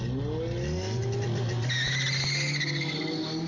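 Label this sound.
race car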